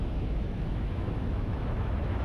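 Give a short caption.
Loud, steady rush of wind and propeller-plane engine noise inside the cabin of a small skydiving aircraft in flight, with wind buffeting the microphone.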